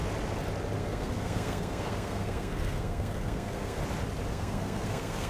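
Sea water rushing and splashing along the hull of a sailing yacht under way, with wind on the microphone: a steady wash of noise.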